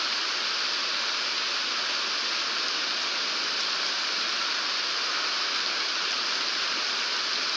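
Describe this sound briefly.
Steady rain hissing on the pine branches and nest, picked up by an outdoor nest-cam microphone, with a few sharp ticks.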